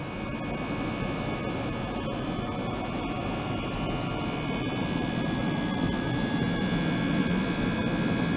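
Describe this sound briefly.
Ultrasonic water tank and its small circulating pump running.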